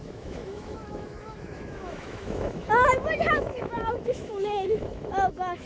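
Wind blowing on the microphone over choppy sea water lapping against a wooden groyne. High-pitched voices call out briefly about three seconds in and again near the end.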